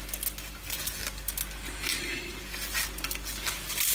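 Aluminium foil lining a baking tray crinkling and rustling faintly under hands working pastry on it, in scattered small crackles with a slightly louder rustle about four seconds in.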